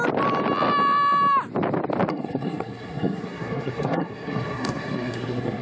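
A man's voice holds a high, drawn-out note for nearly two seconds, then cuts off. After that, wind rumbles on the microphone.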